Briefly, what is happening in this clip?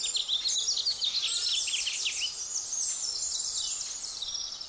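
A dense chorus of songbirds chirping and trilling without a break.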